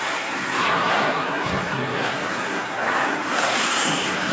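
Game ambience: a steady wash of spectator chatter and crowd noise with a few sharp knocks from the play.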